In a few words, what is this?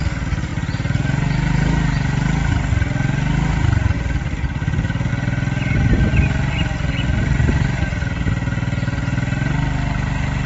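rumble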